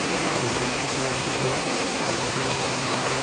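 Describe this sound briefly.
Floodwater rushing loudly and steadily.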